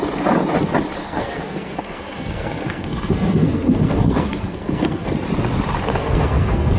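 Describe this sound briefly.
Orbea Wild FS electric mountain bike coming down a rough dirt trail: tyres rolling over dirt and rocks, with rapid rattles and knocks from the bike, and wind buffeting the helmet-camera microphone.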